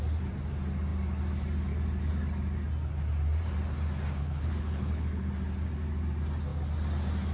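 A large engine running steadily nearby, a loud low hum that holds one pitch without revving.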